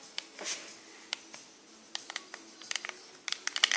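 Keys of an iPazzPort KP-810-10BTT mini handheld Bluetooth keyboard clicking as someone types: a few scattered keystrokes, then a quick flurry of them near the end.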